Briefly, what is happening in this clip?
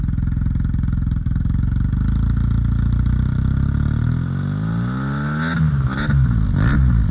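BMW R nineT's boxer twin breathing through an HP Corse GP-07 twin-silencer exhaust.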